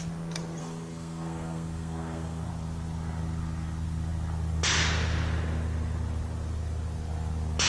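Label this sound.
rifle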